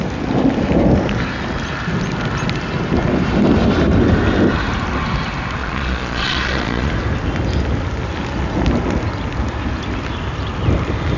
Illinois, USA - Thunderstorm and rain in a field in Illinois, USA
In a field in Illinois during a thunderstorm : thunderclap, thunder and rain, with light trafic in background.
DeKalb, IL, USA, 2 May 2013, 12:00